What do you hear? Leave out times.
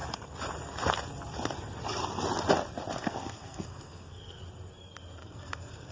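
Irregular footsteps of someone walking, with a few louder knocks early on.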